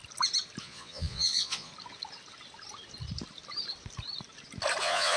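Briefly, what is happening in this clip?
Shallow stream water splashing and trickling as a tuna is rinsed and handled in it by hand, with scattered short splashes.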